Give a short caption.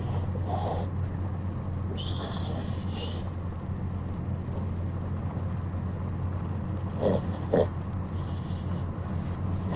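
A vehicle's engine running steadily as a low drone, with several short breathy hisses over it.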